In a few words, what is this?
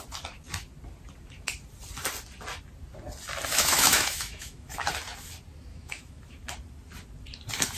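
scissors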